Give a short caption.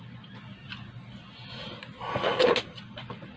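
Metal teaspoon clinking against a glass mug of tea as sugar is spooned in and stirred: a handful of sharp, scattered clinks.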